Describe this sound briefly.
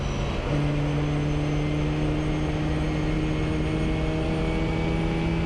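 VW Fun Cup race car's engine heard from inside the cabin at racing speed.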